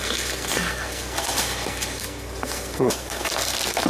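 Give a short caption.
Slow footsteps and the crunch and rustle of debris underfoot in a small room.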